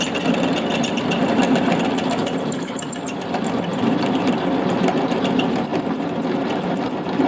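Drill press boring into a steel pommel blank held in a machine vise. The motor runs steadily while the twist drill cuts, with a dense, rapid crackle from the cutting.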